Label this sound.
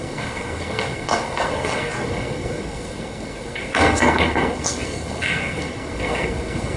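pool balls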